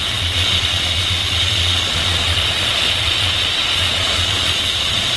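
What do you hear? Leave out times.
Steady rush of airflow over a PIK-20 sailplane in gliding flight, striking the tail-mounted camera's microphone as wind noise: an even, unchanging hiss over a low rumble.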